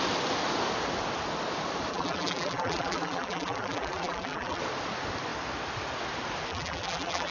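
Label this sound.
wind and waves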